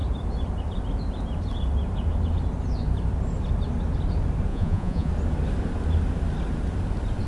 W Alamar Ave, Santa Barbara, CA, USA - Oak Park
Taken outside in Oak Park using a zoom H4n recorder. Birds can be heard from a distance in the background, as well as leaves rustling from people walking by.